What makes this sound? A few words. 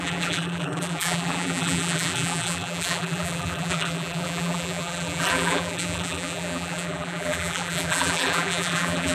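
ATM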